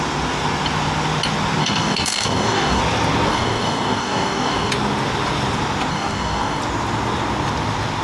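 Several sharp metallic clinks about a second and a half to two and a half seconds in, and one more near five seconds: bolts and hand tools knocking as the midshaft bearing bolts are started by hand. A steady fan hum runs underneath.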